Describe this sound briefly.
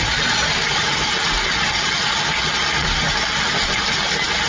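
Steaks searing in hot oil in a Le Creuset enameled cast-iron skillet.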